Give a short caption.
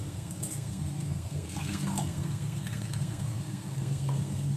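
Tamarind water being poured and rinsed from a small steel bowl into a steel pot of rasam, liquid splashing and dribbling, with a few light clicks of metal on metal. A steady low hum runs underneath.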